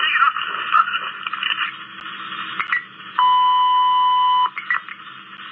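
Police two-way radio channel: about two seconds of narrow-band static and broken transmission, then a steady alert tone from the radio held for just over a second, opened and closed by short squelch clicks.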